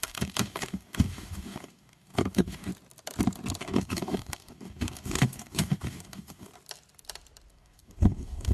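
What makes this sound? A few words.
doorbell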